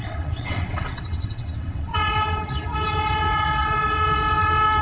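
Horn of a Pakistan Railways PHA-20 diesel locomotive sounding one long, steady blast about two seconds in that lasts about three seconds, over a steady low rumble.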